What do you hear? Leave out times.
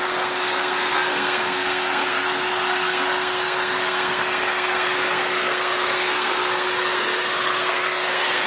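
Vacuum cleaner running steadily: an even rushing hiss with one constant whine held under it.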